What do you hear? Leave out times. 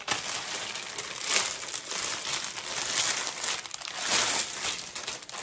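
Clear plastic poly bag crinkling and rustling in the hands as a garment is pulled out of it.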